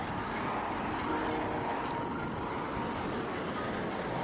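Steady road and traffic noise from riding a bicycle along a busy city road: a continuous even rush with no distinct events.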